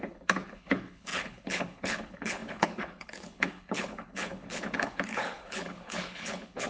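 Socket ratchet clicking in a steady rhythm, about two to three clicks a second, as a coarse-threaded bolt is wound out of a plastic headlamp housing.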